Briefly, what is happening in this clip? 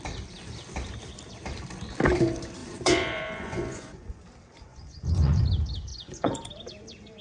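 Whole raw chickens being handled and cut with a knife in a stainless-steel bowl: scattered knocks and clinks against the metal bowl.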